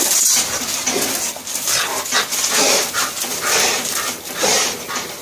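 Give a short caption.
A Dogo Argentino and a Patterdale terrier wrestling: their hard breathing and scuffling come in irregular short bursts.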